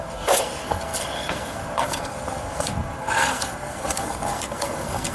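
Metal putty knife scraping and tapping on a patched deck stair tread, knocking down high edges in the patch. A sharp click about half a second in, then lighter clicks and a short scrape.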